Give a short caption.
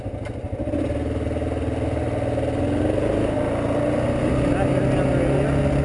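Dual-sport motorcycle engine pulling away.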